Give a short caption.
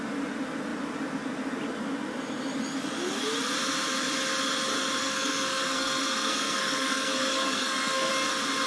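CNC router at work on a wooden tray.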